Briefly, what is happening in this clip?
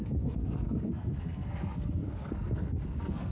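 Gusty wind of about 15 to 20 mph buffeting the microphone: a low, uneven rumble that swells and fades.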